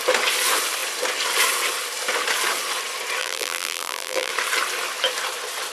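Chunks of veal sizzling as they fry in oil with onion and tomato paste in an aluminium pressure-cooker pot, stirred with a slotted nylon spoon that scrapes and knocks against the pot now and then. This is the browning of the meat in the sauce base.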